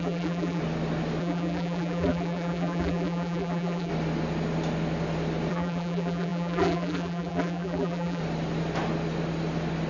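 Bobcat compact track loader's diesel engine idling steadily, with a few short knocks over it, the loudest about seven seconds in.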